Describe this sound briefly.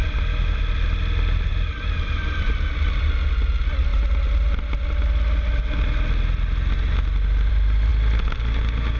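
The engine of the vehicle carrying the camera runs steadily under load as it climbs a mountain road, its pitch slowly rising and falling. A heavy wind rumble on the microphone runs underneath.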